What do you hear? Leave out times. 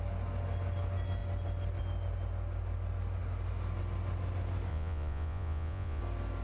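Diesel commuter train standing with its locomotive engine running in a steady, even hum.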